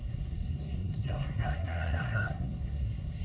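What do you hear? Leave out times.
A rooster crowing.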